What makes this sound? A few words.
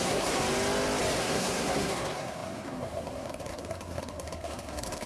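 car engine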